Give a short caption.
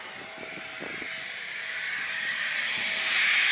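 Military fighter jet on final approach to the runway, its engine noise growing steadily louder as it comes in low.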